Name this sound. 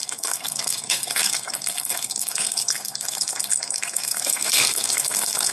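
simmering curry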